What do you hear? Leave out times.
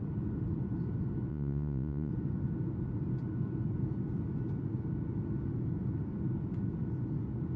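Steady cabin noise inside a Boeing 737-8 MAX on approach: an even, low rumble of its CFM LEAP-1B engines and the airflow over the fuselage, with a thin steady tone above it.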